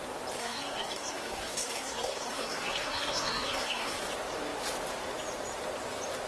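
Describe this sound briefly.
Tomato plants rustling, with scattered short snaps and clicks as tomatoes are picked off the vine by hand, over quiet outdoor ambience.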